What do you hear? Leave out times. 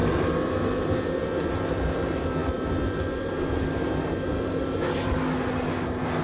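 A 1969 Hoover Dustette Model 2614B handheld vacuum cleaner switched on.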